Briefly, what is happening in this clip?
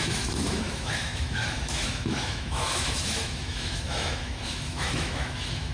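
Heavy breathing and grunts of two grapplers in a no-gi jiu-jitsu roll, with bodies shifting on the foam mats.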